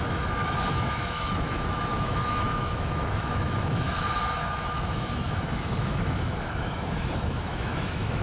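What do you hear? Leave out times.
Airbus A320neo jet engines at take-off thrust during its take-off roll: a steady, loud jet rumble with a thin high whine on top.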